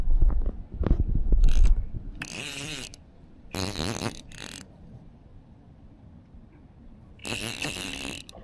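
Fishing reel whirring with a ratchety gear sound in several short bursts, each about half a second to a second long. The first two seconds hold louder low rumbling and thumps.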